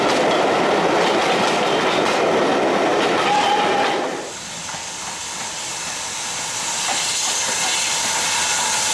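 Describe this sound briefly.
A train running past on the track.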